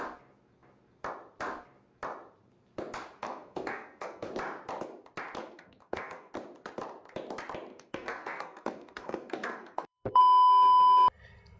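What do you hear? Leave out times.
A small group's slow clap.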